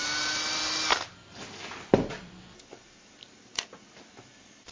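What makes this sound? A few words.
drill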